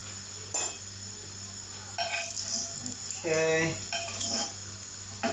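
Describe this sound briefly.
Metal slotted spatula clinking and scraping against a frying pan several times as steak and garlic are moved around, over a steady low hum.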